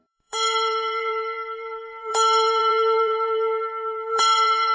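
A bell struck three times, about two seconds apart, each stroke at the same pitch and ringing on into the next.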